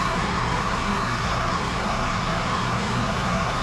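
Portable gasoline generator running at a steady, even speed under load while powering a gas furnace. It is running smoothly, with no surging or hunting.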